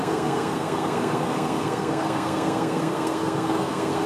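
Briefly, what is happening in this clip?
Steady cabin noise of an Airbus A320-232 climbing, heard from a window seat over the wing: its IAE V2500 turbofan engines running and air rushing past the fuselage, with a steady humming tone throughout.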